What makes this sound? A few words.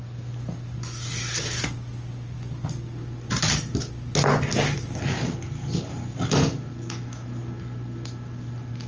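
handling noise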